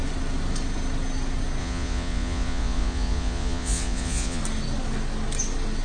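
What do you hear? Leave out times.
Steady low hum of an idling engine.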